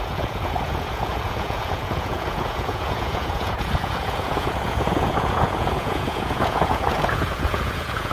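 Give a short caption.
Wind rushing over a hand-held phone's microphone and bicycle tyres rolling on asphalt during a fast descent of a steep road. The rushing noise grows steadily louder as speed builds.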